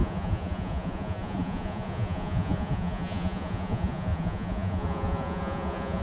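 Distant train horn sounding a faint held chord, which drops away early on and comes back about four and a half seconds in, over a steady low rumble.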